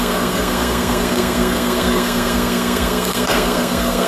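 Steady electric motor hum from an industrial sewing machine left running at idle, with one sharp click about three and a half seconds in.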